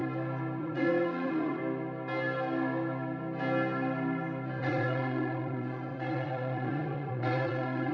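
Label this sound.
church bell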